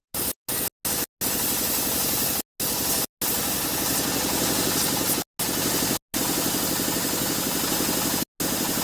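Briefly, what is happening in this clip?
Sawmill band saw running and ripping lengthwise through a mahogany slab: a steady machine noise, broken again and again by brief gaps where the sound cuts out completely.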